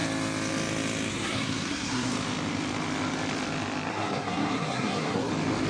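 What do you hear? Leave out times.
Racing go-kart engines running on the track, a steady loud drone of several engines whose pitch rises and falls as the karts accelerate and slow through the corners.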